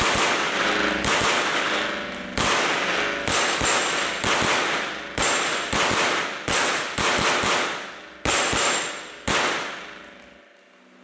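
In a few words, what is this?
rifle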